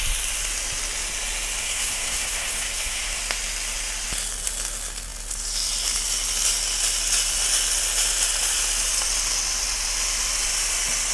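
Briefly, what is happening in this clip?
Beef slices sizzling on a grill pan over a mini brazier's flame: a steady frying hiss.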